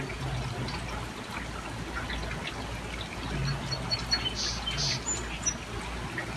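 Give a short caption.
Rainwater dripping and trickling after a thunderstorm: a faint, even patter of drops.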